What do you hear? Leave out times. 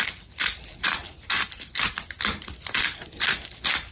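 Two knocks.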